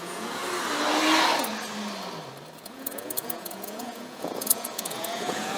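Vehicles passing by, their tyre and engine noise swelling and fading twice with a falling pitch. In between come a few light clicks and taps as the aluminium intercooler is handled on its metal carrier.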